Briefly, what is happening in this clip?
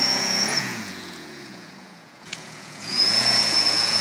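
Daihatsu Feroza's four-cylinder engine revving hard under load in three bursts, its pitch rising and falling, as the 4x4 claws up a muddy trail with its wheels spinning.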